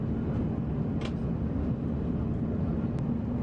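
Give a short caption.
Airliner cabin noise aboard an Airbus A340-300: a steady low rumble of engines and airflow with a constant hum, and a few faint light clicks.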